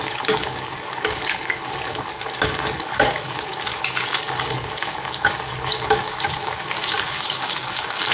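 Hot oil sizzling and crackling around a stuffed potato ball deep-frying in a small stainless saucepan, with a few sharp clicks of a metal spatula against the pan as the ball is turned. The sizzle grows louder near the end.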